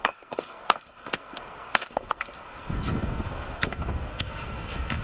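An axe splitting firewood rounds: a quick series of sharp cracks and knocks as the blade bites and the wood splits. About halfway through, a steady low rumble comes in under the strikes.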